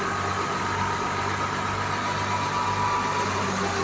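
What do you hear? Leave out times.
Fiat 480 tractor's diesel engine running steadily under load, driving a wheat thresher through its PTO shaft, with the thresher's own running noise on top.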